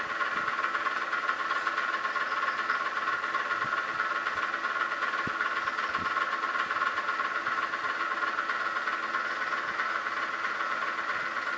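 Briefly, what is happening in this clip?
A steady mechanical hum from a running machine, even in level and pitch.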